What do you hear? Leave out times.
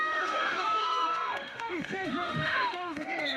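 Sideline crowd yelling and cheering, many voices over one another, with one voice holding a long high shout.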